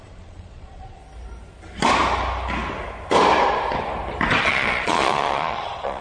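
Tennis rally: a ball struck by rackets, with three loud, sharp hits spaced a second or two apart and lighter ball bounces between. Each hit echoes on in the large hall.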